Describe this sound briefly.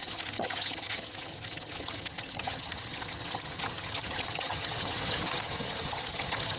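Small shallots frying in hot oil in a steel kadai.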